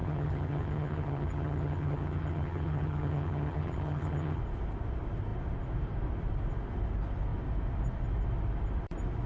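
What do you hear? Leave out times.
Steady low rumble of road and engine noise inside a moving Maruti Suzuki Baleno's cabin.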